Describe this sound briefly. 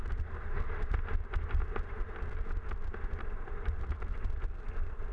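Mountain bike rolling fast over a loose rocky gravel trail, heard from a helmet camera: tyres crunching and the bike rattling in a dense run of small clicks, over a heavy, steady rumble of wind on the microphone.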